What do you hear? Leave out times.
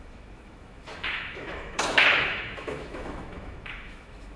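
A few sharp knocks and taps, each with a short ringing tail.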